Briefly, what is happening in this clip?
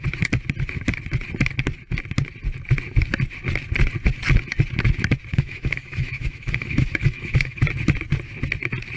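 A sled running over hard-packed snow: a steady scraping hiss from the runners with dense, irregular knocks and rumble as it bumps along.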